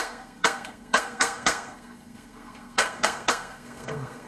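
Hand hammer striking hard at a tiled bathroom wall around a broken angle valve, chipping into the wall to expose the pipe. Sharp blows with a metallic ring come in two bursts: five quick blows, a pause of about a second, then three more and a faint last one.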